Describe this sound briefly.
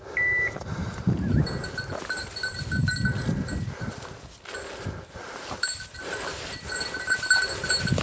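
A small bell on a hunting dog's collar ringing on and off as the dog moves through the brush, with footsteps and the rustle of undergrowth.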